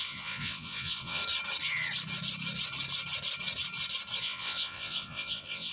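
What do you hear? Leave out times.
Inner braking surface of a Mahindra Xylo's rear brake drum being rubbed down by hand with an abrasive, in rapid back-and-forth scraping strokes. This cleans the drum surface before new brake liners are fitted.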